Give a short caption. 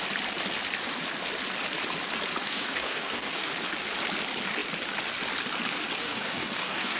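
Hand-thrown stoneware urn fountain running: water flowing down the glazed sides of the vessel and splashing into the pond, a steady rushing splash.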